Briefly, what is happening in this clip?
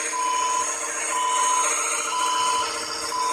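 Radio-controlled 8x4 dump truck driving through mud, its electric drive motor and gears giving a steady whine.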